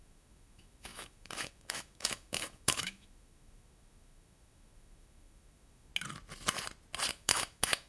Screw top from a wine bottle off and on
A metal screw top/cap being taken off and put back on a glass wine bottle again.